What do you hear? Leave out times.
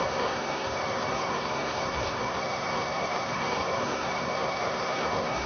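A motor-driven air blower, like a grooming shop's pet dryer, running steadily, its rushing air carrying a thin, steady high whine.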